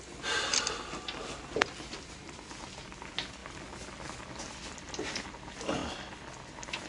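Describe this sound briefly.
Creamy lobster sauce simmering in a skillet, reducing with soft bubbling and scattered pops.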